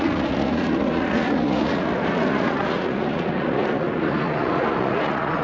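Fighter jet flying past overhead: loud, steady jet-engine noise, a dense rush with a ragged crackle in its upper part.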